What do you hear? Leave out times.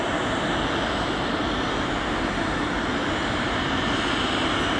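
Twin rear-mounted turbofan engines of a business jet running at taxi power, a steady rushing hiss with a thin high-pitched whine over it.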